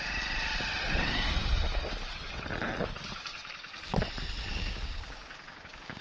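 Motorcycle running low as it comes to a stop, with a wavering high whine in the first second or so and a single sharp click about four seconds in.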